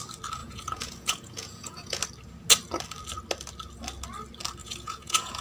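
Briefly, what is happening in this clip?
Uncooked rice grains being chewed, an irregular run of sharp, dry crunches and cracks.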